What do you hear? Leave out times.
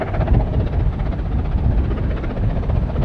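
Outdoor vehicle noise with wind buffeting the microphone and fire-engine diesels idling.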